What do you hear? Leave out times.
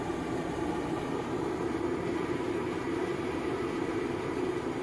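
A handheld gas torch burning with a steady flame noise as it heats the cup of an Anderson plug terminal to melt solder in it.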